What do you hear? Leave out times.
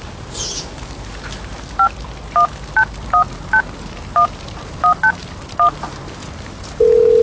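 Telephone touch-tone dialing.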